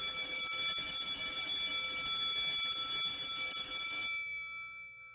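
Electric school bell ringing for about four seconds, its hammer rattling against the gong, then stopping abruptly and ringing out as it fades.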